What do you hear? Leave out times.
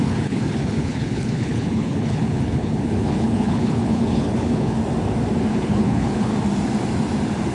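Steady roar of wind and rough surf on an open beach, with wind rushing on the microphone.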